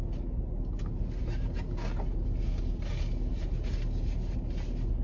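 A person chewing a mouthful of taco, with short wet mouth sounds and light paper rustles, over a steady low rumble inside a car.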